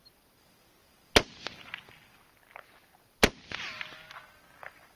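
Two rifle shots about two seconds apart from a mud-caked AR-15, each a sharp crack followed by fainter cracks. A short falling whine trails the second shot.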